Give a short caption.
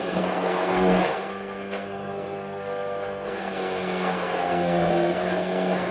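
Electric vegetable grater's motor running steadily while peeled potatoes are pushed down its feed tube, grinding louder and rougher several times as each fresh potato is pressed onto the cutter.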